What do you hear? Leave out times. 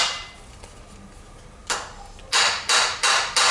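Screwdriver rapping on the metal body of a Suzuki TS185ER carburetor.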